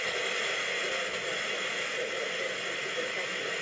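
Steady hiss of FM receiver static with no programme audio, as the emergency alert broadcast cuts off and the receiver hears only noise.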